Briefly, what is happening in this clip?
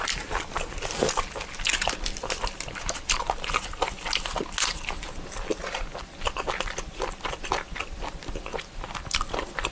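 A person chewing food close to the microphone, starting on a mouthful of grilled scallop: steady wet chewing and biting with many small clicks.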